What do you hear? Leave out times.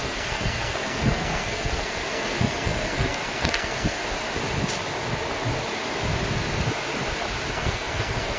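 Steady hissing room background noise, like a running fan.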